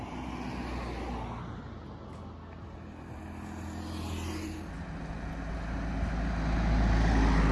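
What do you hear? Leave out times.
Road traffic: vehicles pass on a mountain road, the noise swelling and fading.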